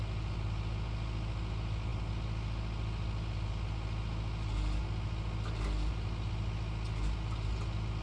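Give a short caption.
Takeuchi TL10V2 compact track loader's diesel engine running steadily.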